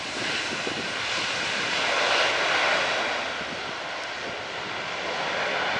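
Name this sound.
jet engine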